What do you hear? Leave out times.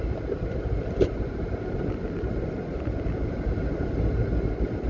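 A car driving along a street, with a steady engine and road rumble.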